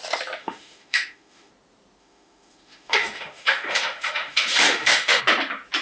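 A disposable aluminium foil baking tray crinkles and clatters as it is handled, in two bouts of rapid crackling and knocking with a short pause between them, around a countertop toaster oven.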